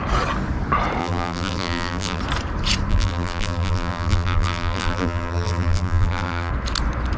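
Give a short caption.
Scattered clicks, ticks and scrapes of a fiber drop cable and its pole hardware being handled by gloved hands, over a low steady rumble.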